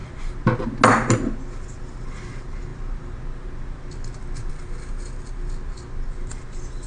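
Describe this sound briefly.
Hand carving in basswood: quiet cutting and handling of the wood.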